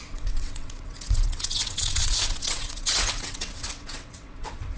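A Bowman University Chrome card pack's wrapper being torn open and crumpled by hand: a run of crackling, crinkling rustles, loudest about three seconds in.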